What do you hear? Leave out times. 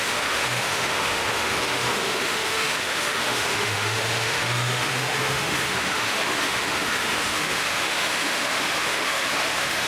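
Steady bubbling and splashing of aerated water in fish tanks, an even rushing noise with no let-up.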